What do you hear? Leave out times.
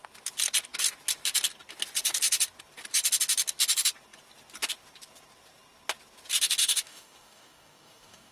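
Hand tools working on the metal underside of an engine.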